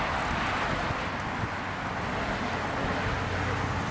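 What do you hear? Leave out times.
Steady road traffic noise, a continuous loud rush of passing cars with no clear breaks.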